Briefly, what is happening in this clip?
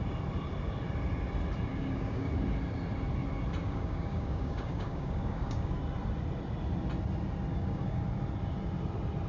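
Inside a Queensland Rail New Generation Rollingstock electric train running between stations: a steady low rumble from the wheels and the track, with a faint steady whine above it and a few light clicks.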